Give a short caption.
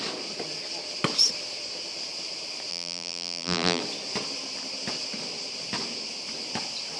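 Insects chirring steadily at a high pitch, with a handful of sharp knocks from a basketball bouncing on the court.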